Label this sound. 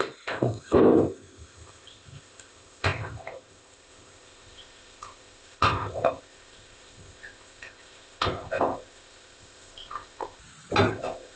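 kitchenware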